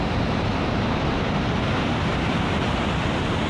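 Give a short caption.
Ocean surf breaking and washing over rocks in a steady rush.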